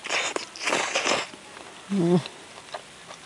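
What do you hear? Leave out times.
Close-miked mukbang eating sounds.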